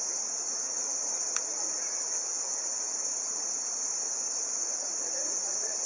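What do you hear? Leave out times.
Steady high-pitched chorus of insects shrilling without a break.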